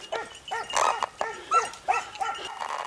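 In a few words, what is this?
dog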